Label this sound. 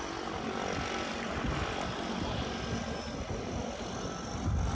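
seaplane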